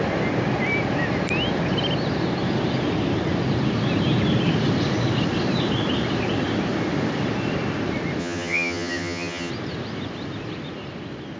Railway Cottages, Crosby Garrett, Kirkby Stephen, UK - Steam Train Crosby Garrett
A fast steam train passing under a footbridge Travelling uphill towards Kirkby Stephen station on the Settle to Carlisle line mid afternoon on a sunny May day. Two mics -a telling pointing in the direction the train is arriving from and a Pearl MS-8 pointing in the direction it leaves. Sound Devices MixPre 10T